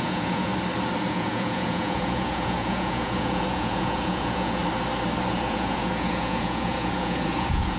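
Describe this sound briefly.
Steady whir of a hobby spray booth's extractor fan running.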